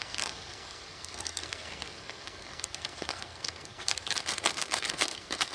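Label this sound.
plastic bag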